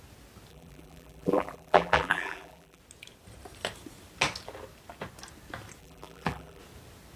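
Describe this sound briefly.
Close chewing and eating sounds, with scattered clicks and knocks from a wooden spoon and dishes on a plastic lunch tray.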